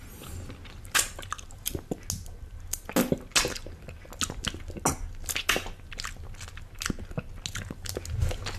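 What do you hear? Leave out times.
Close-miked wet mouth sounds from sucking and licking an apple lollipop.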